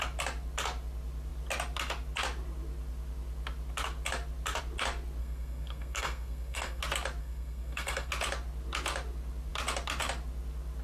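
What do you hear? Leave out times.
Computer keyboard keys pressed one at a time in separate clicks and quick pairs at an uneven pace, each press stepping a debugger through the code one instruction at a time. A steady low hum runs underneath.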